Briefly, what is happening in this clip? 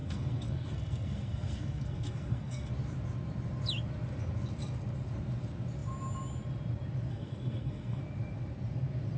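Steady low background rumble.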